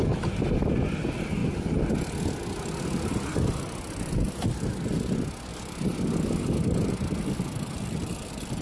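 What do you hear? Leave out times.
Riding a road bicycle: wind buffeting the microphone in uneven low gusts over steady road noise.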